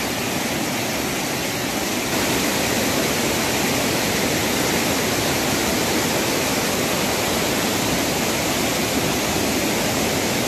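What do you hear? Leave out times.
Fast-flowing muddy floodwater rushing, a steady loud wash of water noise.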